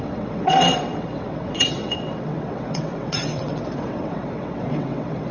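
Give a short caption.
Drinking glasses set down on a stone countertop and clinking, about six sharp knocks with a brief glassy ring.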